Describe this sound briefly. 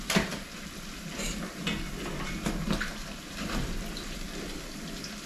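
Hot oil sizzling faintly in a frying pan after frying placki, with a few light clinks of kitchenware.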